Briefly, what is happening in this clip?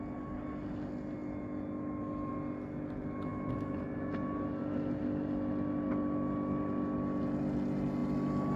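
Electric hydrofoil whistling: a Gen 1 Waydoo Flyer ONE stabilizer paired with an Axis Spitfire 620 front wing gives a thin high tone that comes and goes over a steady motor hum.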